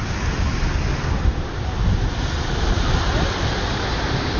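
Small waves washing onto a sandy beach, with wind blowing across the microphone in a steady noise.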